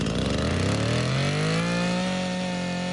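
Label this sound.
brush cutter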